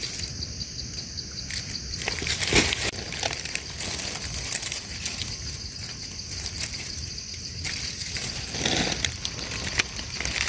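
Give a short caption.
Dry leaf litter crunching and rustling irregularly as the forest floor is worked over.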